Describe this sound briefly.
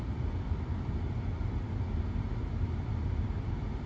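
Road and engine noise inside a moving car's cabin.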